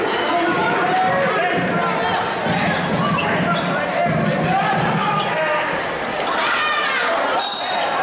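Basketballs dribbling on a gym floor, with many short bounces amid players' voices calling out during a team drill.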